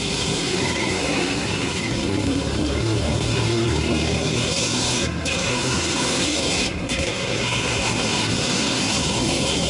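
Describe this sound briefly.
Dirt bike engine running on the move, its pitch rising and falling again and again as the rider revs and changes gear.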